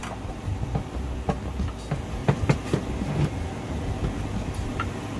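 Hand screwdriver driving a wood screw into a wooden tray and dowel: a run of irregular clicks and creaks as the screw turns, with knocks from handling the wood.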